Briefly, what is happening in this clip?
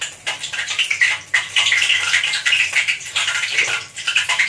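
Banana fritters frying in hot oil in a wok.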